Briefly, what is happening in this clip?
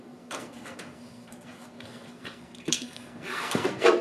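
Electric angle grinder cutting the sheet steel of a 1935 Ford truck firewall.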